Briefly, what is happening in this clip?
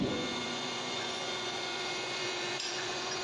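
TD-876 tube-shrinking machine running with a steady motor hum.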